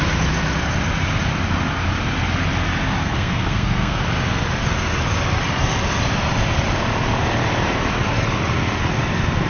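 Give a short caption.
Steady street traffic noise from cars and motorbikes on the road.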